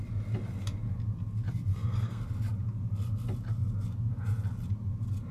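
Five-blade razor cartridge of a Gillette Labs Heated Razor scraping through lathered stubble on the chin in a series of short, slow strokes, over a steady low hum.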